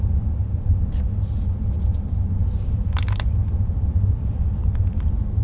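Paper cross stitch chart being handled and its pages turned over printed fabric, with a short burst of sharp crackles about three seconds in, over a steady low rumble.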